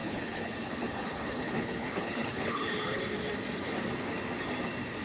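Historic narrow-gauge electric railcars running past close by, with steady noise from the wheels on the rails. A steady tone comes in near the end.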